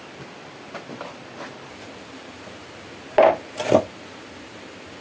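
Two loud knocks of a hard object, about half a second apart, midway through. A few faint light clicks come before them.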